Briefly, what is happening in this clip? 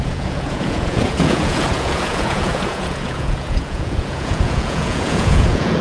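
Sea waves washing and breaking over shoreline rocks, with wind buffeting the microphone.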